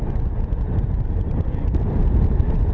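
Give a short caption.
Wind buffeting the microphone: a steady, loud, low rushing noise.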